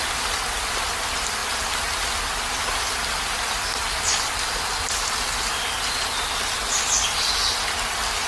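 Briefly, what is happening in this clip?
Steady rain, an even hiss with a low rumble beneath it.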